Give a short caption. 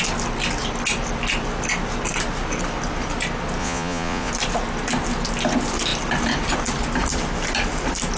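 Close-miked eating of tomato-sauce spaghetti.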